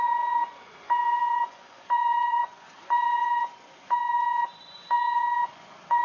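Level-crossing boom barrier warning buzzer beeping while the barrier lifts to reopen the road. It gives one steady beep about every second, seven in all, with the last one cut short as it stops near the end.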